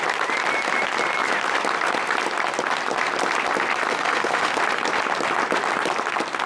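Audience applauding, dense steady clapping from a large crowd in a school auditorium.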